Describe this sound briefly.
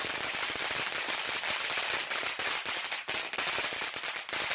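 Ghengis Fireworks Mega Eruption firework fountain burning, a spray of sparks with many sharp crackles over a hiss.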